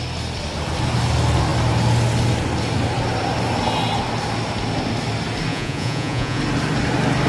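An engine running steadily at idle, a low even hum that swells slightly a second or two in and again near the end.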